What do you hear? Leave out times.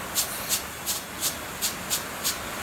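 Small camera-shaped "Photo Flash" novelty ground firework burning.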